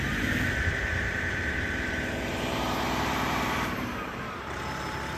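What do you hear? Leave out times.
Detroit Diesel Series 60 engine of a fire department tower ladder truck running steadily, its note shifting several times with brief rises in pitch.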